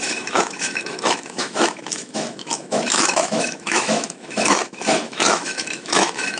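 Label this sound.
chewing snack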